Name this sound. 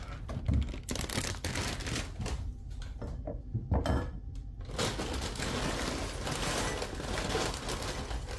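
cereal box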